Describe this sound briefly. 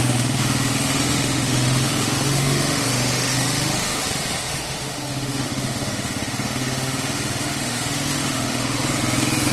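Suzuki LTZ400 quad bike's single-cylinder four-stroke engine running at low, fairly even revs, with small rises and dips, as the quad pulls away and rolls slowly in a low gear.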